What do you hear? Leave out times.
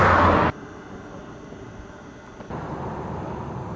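Road vehicle noise across several abruptly cut clips: swells that rise and fade like vehicles passing, and loud steady rumbling stretches.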